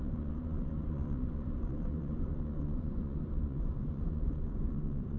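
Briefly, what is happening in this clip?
Car driving, heard from inside the cabin: a steady low rumble of tyres and engine.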